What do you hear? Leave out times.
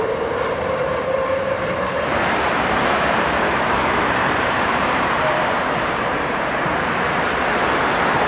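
City traffic with a tram running past on its tracks.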